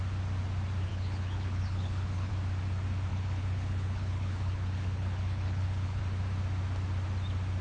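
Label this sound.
hum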